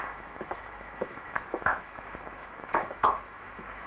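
A few sharp knocks at uneven intervals, the loudest two close together about three seconds in. A hiss fades out just after the start.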